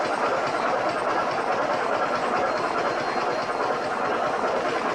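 Locomotive standing and running: a steady hiss with a fast, fine rattle, even throughout.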